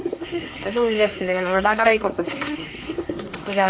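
Domestic pigeons cooing, a run of low pitched calls that bend up and down.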